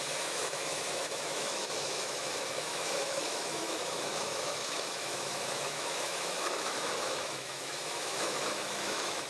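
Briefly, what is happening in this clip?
Truck-mounted wood chipper running hard while its crane feeds it branches and logs, chewing the wood and blowing chips out of its discharge spout: a steady, dense grinding and rushing noise with a few brief dips.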